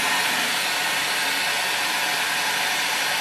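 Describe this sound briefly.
A few light clicks.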